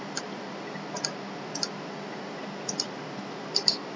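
Computer mouse button clicked several times, mostly as quick double clicks of press and release, faint over a low background hiss.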